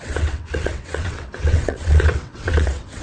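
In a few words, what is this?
dog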